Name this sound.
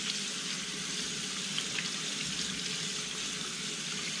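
kitchen faucet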